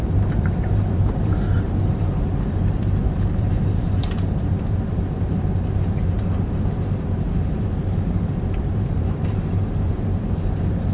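Steady low hum of a car's idling engine heard inside the cabin, with a few faint chewing sounds over it.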